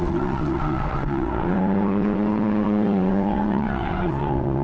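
A drift car's engine held high in the revs at a fairly steady pitch while its tyres squeal and skid. The revs fall away about four seconds in.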